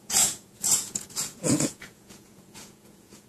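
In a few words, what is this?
chip bag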